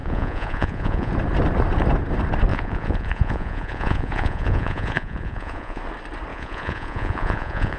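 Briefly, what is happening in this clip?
Mountain bike riding down a dry dirt singletrack: tyres running over dirt and stones, with many quick rattles and knocks from the bike over bumps, and wind buffeting the camera microphone.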